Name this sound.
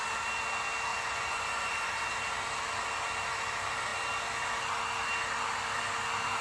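heat gun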